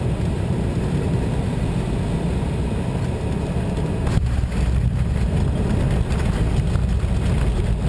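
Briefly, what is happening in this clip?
Embraer 190 jetliner heard from inside the cabin on final approach: a steady low rumble of its turbofan engines and the airflow.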